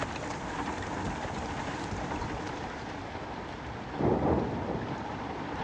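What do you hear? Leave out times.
Heavy rain falling steadily on the street.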